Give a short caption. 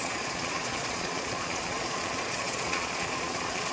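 Steady rain falling on a corrugated metal roof: a dense, even patter of drops on the sheet metal, never letting up.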